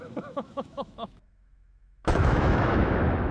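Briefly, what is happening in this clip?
Henry lever-action .45-70 rifle firing heavy 460-grain hard-cast loads. The echo of one shot fades while the lever is worked with a quick run of metallic clicks.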